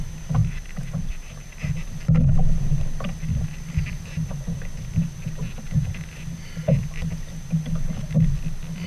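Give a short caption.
Small waves lapping and slapping against the hull of a Hobie Outback fishing kayak: an irregular run of low knocks and sloshes.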